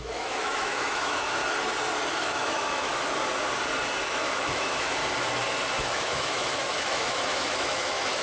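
Hand-held hair dryer switched on, settling within a second into a steady blow of hot air. The air is heating a plastic toy part to soften it and clear white stress marks.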